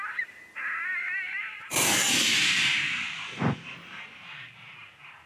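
Two wavering, high-pitched calls, then a single loud rifle shot from a suppressed AR-style rifle about one and a half seconds in, its echo fading over a couple of seconds. About a second and a half after the shot comes a second, duller thump.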